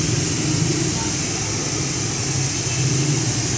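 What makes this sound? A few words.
espresso machine steam wand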